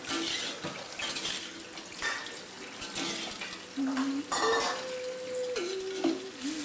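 Metal spatula scraping and clattering against a wok in repeated strokes as vegetables are stir-fried, over a steady sizzle.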